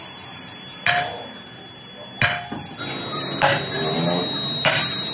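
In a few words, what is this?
sledgehammer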